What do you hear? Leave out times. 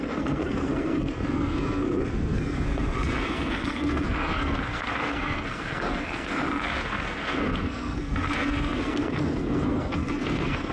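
Mountain bike riding a dirt trail, heard from a camera on the bike or rider: tyres rolling over dirt, the bike rattling and knocking over bumps, and wind on the microphone, with a steady low hum throughout.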